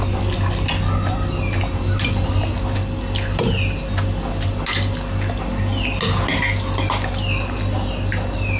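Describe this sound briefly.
Instant ramen noodles being slurped and chewed, with a metal fork clicking against a bowl now and then.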